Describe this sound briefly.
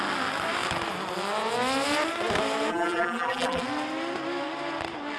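Drag-racing cars at full throttle down the strip, engine pitch climbing over and over and dropping back at each upshift.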